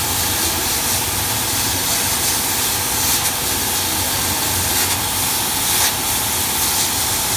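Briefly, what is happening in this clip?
Dual-head CO2 laser fabric cutting machine running while it cuts fabric on its conveyor bed: a steady hiss with a faint steady hum underneath and a few faint ticks.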